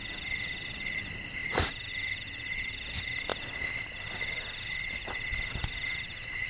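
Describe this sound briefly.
Night insect chorus, several insects calling at once in overlapping pulsing trills at different pitches, some high and some lower, running steadily.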